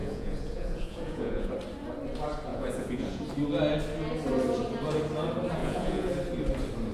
Nossa Senhora do Pópulo, Portugal - Átrio ESAD.CR
Recorded with TASCAM DR40